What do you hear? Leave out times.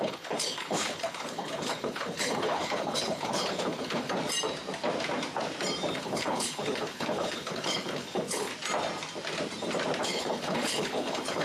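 Found-object percussion clattering and rattling in a dense, continuous racket of struck objects. A few scattered bangs come first.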